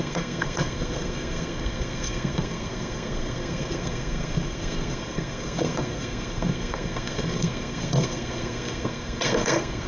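A plastic toy roller worked over soft Play-Doh on a wooden tabletop: faint rubbing with scattered light clicks. A short cluster of louder, sharper clacks comes near the end.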